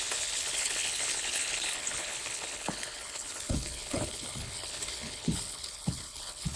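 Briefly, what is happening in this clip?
Squid and green onion sizzling in oil in a nonstick frying pan, with a steady hiss.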